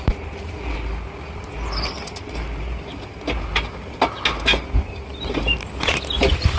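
Metal tongs clinking against the inside of a galvanised charcoal chimney starter as they stir the lit charcoal. One sharp clink comes just after the start, then scattered lighter clicks and taps.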